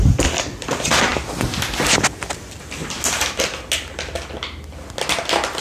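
Soft, irregular rustling and scuffing of a child's hand rubbing a puppy in a plush faux-fur pet bed, with a few low bumps just after the start.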